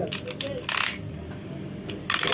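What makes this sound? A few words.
spinning-top launcher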